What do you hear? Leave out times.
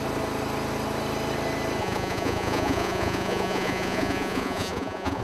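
Portable band sawmill cutting through a log: its 23 hp Briggs & Stratton engine runs steadily under load while the band blade saws.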